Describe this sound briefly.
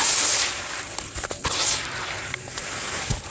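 Wet sand being squeezed and crumbled by hand in a plastic bucket, clumps breaking apart and dropping back into the wet sand and water: a string of irregular gritty, crackly bursts.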